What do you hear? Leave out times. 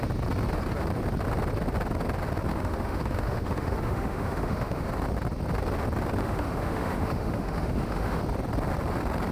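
Steady wind rushing over the microphone of a moving motorcycle, with the BMW F800's parallel-twin engine running under it at cruising speed.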